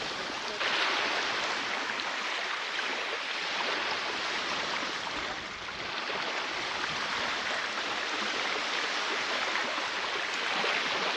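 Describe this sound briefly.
Baltic Sea surf washing onto the shore.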